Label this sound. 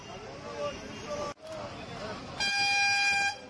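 vehicle horn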